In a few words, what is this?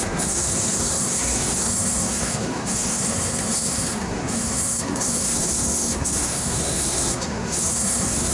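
spray can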